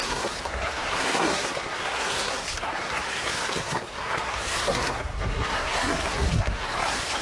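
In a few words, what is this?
wading water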